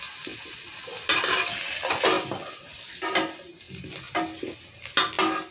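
A steel ladle scraping and knocking against a metal kadai as fried potato chunks are scooped out, over a soft sizzle of hot frying oil. The knocks are loudest about a second in and again near the end.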